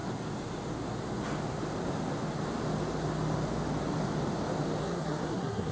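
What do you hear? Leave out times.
Chiba Urban Monorail suspended rubber-tyred train moving past the platform.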